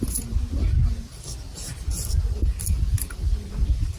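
Straight razor scraping hair and skin at the sideburn and around the ear in short, irregular strokes.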